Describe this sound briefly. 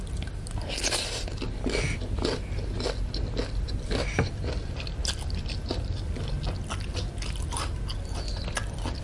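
Close-miked eating sounds: crunching bites and wet chewing of crispy fried food (fried duck, fried tempe and tofu with rice), many short crackles one after another.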